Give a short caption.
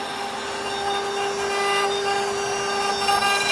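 Spindles of a six-head CNC router running with a steady high-pitched whine while their bits carve wood, with the noise of the cutting underneath.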